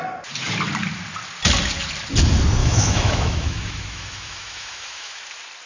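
A splash into water about one and a half seconds in, followed by a louder low rushing swirl that fades away over the next few seconds.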